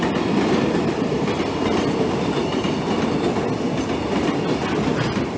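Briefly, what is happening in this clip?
Freight train hauled by an EF510 electric locomotive passing through at speed.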